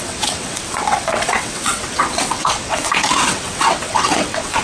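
A dog chewing and crunching a small heart-shaped beef dog biscuit, with irregular crunches starting about half a second in. The biscuit is fairly firm but not too hard, so it gets chewed through easily.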